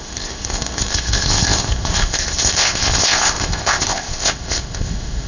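Foil wrapper of a 2017-18 Select basketball card pack being torn open, a run of quiet crackling rips and crinkles that is loudest about three seconds in.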